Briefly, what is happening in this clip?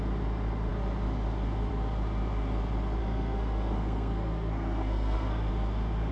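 Diesel engine of a log truck with a truck-mounted log loader running steadily, a low drone with an even pulse, as the loader is put to work unloading logs.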